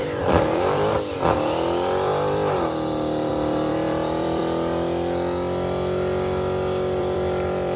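Dodge Challenger engine revving hard during a tyre-smoking burnout: a few quick rises and falls in revs, then held at a steady high pitch from about two and a half seconds in.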